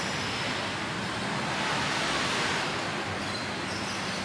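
Steady background noise of road traffic, with a low hum under it.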